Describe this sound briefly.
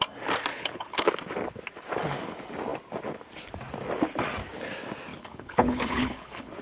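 Footsteps crunching over snow-covered frozen ground.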